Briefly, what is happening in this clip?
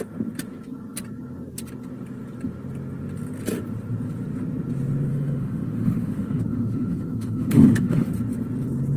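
A car driving, with a steady low rumble of engine and road noise and scattered clicks and rattles.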